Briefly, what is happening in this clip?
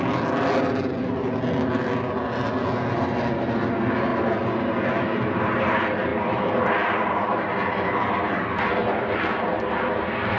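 Twin General Electric F404 turbofan engines of a CF-18 Hornet in flight.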